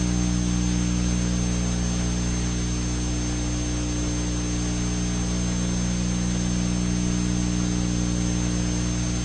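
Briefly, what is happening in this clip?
Steady electrical hum with hiss and a faint high whine, unchanging throughout: an empty soundtrack carrying only recording or playback equipment noise.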